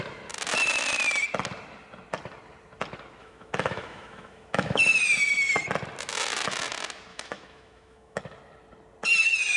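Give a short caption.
Bright Star 2309 Penetrator 800-shot barrage cake firing rapid volleys: clusters of launch reports and crackling.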